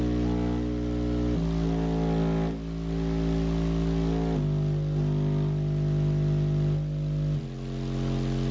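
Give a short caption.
Rock Series 6.5-inch mini subwoofer in a cardboard box playing a stepped bass frequency sweep near its power limit.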